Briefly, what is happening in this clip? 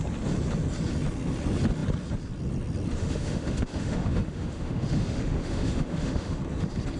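Wind buffeting the microphone of a camera riding on a moving mountain bike, over a steady low rumble and rattle of the tyres rolling on hard-packed dirt.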